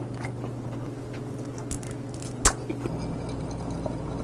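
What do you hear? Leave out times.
Close-miked mouth sounds of someone eating: chewing and small smacks and clicks.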